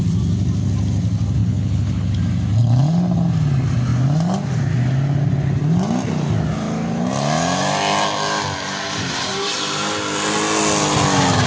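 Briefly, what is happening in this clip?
Toyota Cressida with a swapped-in Lexus V8 engine, revved hard again and again in quick rises and falls.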